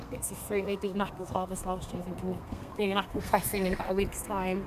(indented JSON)
{
  "title": "Efford Walk Two: Wild food in Efford - Wild food in Efford",
  "date": "2010-09-24 17:40:00",
  "latitude": "50.39",
  "longitude": "-4.11",
  "altitude": "86",
  "timezone": "Europe/London"
}